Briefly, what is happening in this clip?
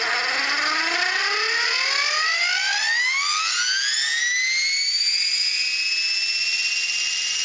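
Electric RC helicopter (Align T-Rex 500) spooling up: a few clicks.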